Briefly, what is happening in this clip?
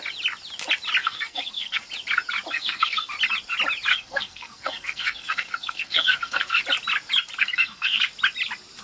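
Several chickens in a woven bamboo cage clucking and calling in rapid, overlapping bursts while being handled.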